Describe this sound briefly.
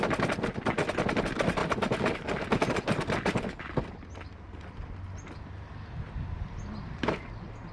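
Bicycle rattling hard over paving stones.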